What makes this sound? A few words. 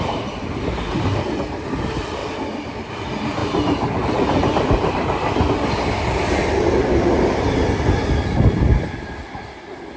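steam train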